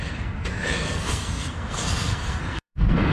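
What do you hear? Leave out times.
A person breathing close to the microphone.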